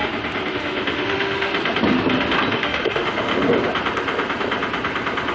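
Auto-rickshaw's small engine idling with a steady, rhythmic chugging. A few knocks ring out around the middle, the sharpest about two and a half seconds in.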